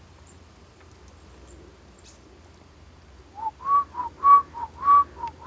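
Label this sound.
whistle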